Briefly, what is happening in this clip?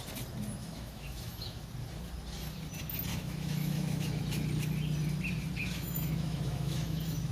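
Kitchen knife cutting and scraping the fibrous husk of a sprouted coconut, with many small clicks and scratches.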